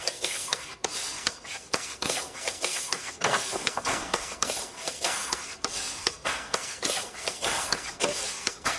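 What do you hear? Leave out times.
Hand-tool work sounds in quick succession: sharp single knocks and taps, a push broom sweeping concrete, and a shovel scraping into gravelly soil.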